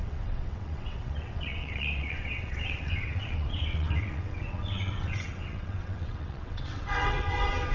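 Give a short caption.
Small birds chirping in several short flurries over a steady low background rumble.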